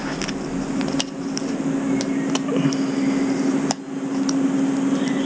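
A steady, even machine hum runs under light, scattered clicks and taps of hand work as filler is pressed into the hull recess around a transducer housing.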